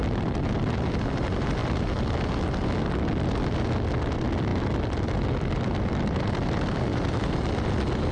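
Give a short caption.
Motorcycle engine running at a steady cruise while riding, mixed with heavy wind noise on the microphone; the level stays even throughout.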